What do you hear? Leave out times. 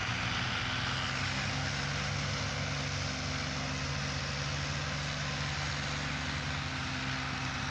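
Several diesel farm tractors running together under heavy load, hitched in a chain to haul a loaded sugarcane trolley; a steady, unbroken engine din.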